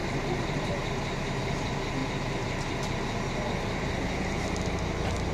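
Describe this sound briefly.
An O-Train Alstom Coradia LINT diesel railcar standing at a platform with its engine running: a steady, even rumble and hum, with a few light clicks.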